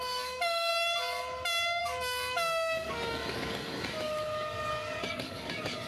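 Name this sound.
train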